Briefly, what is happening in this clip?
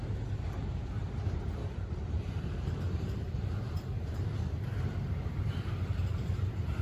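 Florida East Coast Railway intermodal freight train rolling by: a steady low rumble that slowly grows louder, with faint thin tones above it.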